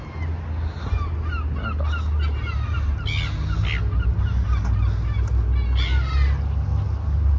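A flock of ducks calling, with many short calls overlapping and a few louder ones in the middle, over a steady low rumble.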